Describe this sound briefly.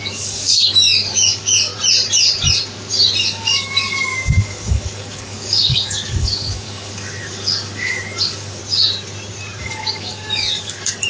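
Small birds chirping.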